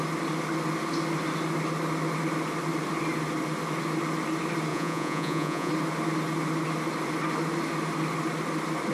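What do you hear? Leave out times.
Steady mechanical hum over an even hiss, holding one level throughout, with a few faint ticks.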